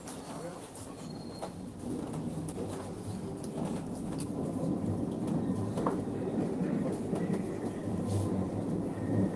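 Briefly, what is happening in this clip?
London Underground Circle Line train pulling out of a station and picking up speed, heard from inside the carriage.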